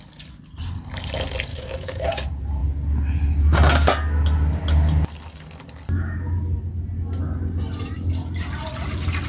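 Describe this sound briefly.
Wet grated coconut being squeezed and kneaded by hand in water in a stainless steel bowl, squelching and sloshing with dripping liquid, as coconut milk is pressed out. A low hum runs underneath and cuts in and out.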